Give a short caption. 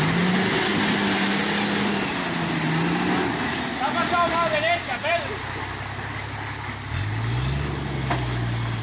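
Nissan Patrol GR Y60 4x4 engine revving hard under load in a deep mud rut.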